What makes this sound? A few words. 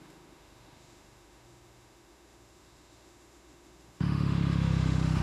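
motorbike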